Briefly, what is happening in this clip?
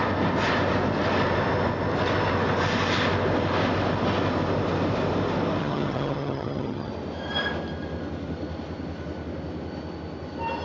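CP Rail diesel locomotives, EMD and MLW units, passing close by.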